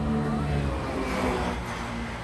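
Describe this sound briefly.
A road vehicle driving past: a low engine hum.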